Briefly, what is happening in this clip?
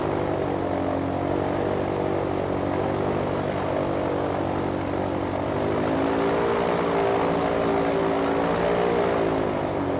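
Airboat's engine and propeller running loud under way, the engine speed rising and falling several times as the throttle is opened and eased.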